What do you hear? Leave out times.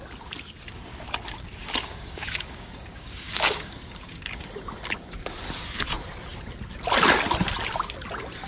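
Muddy river water sloshing and splashing around a half-submerged log.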